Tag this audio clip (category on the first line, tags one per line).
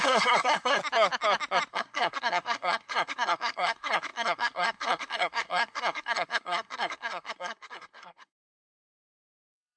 Sound effects > Human sounds and actions
carcajada
laughing
laughter
risa